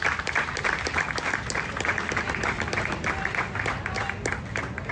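Audience applauding with fast, irregular clapping that dies away near the end.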